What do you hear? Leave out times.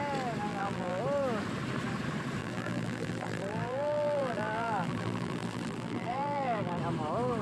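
Crew hauling a fishing net by hand on a boat at sea: a steady noise of the boat and sea water.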